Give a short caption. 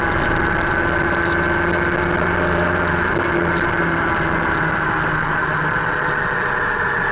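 Motorcycle engine running steadily while riding along at an even road speed, picked up by a camera mounted on the bike, with wind and road noise.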